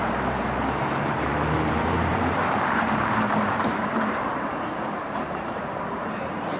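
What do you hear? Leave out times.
Downtown street ambience: car traffic moving along the street, with passers-by talking in the background.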